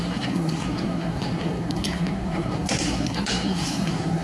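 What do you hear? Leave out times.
Close-up eating sounds: wet chewing of rice noodles in curry, with scattered sharp crunchy clicks as raw vegetables are bitten.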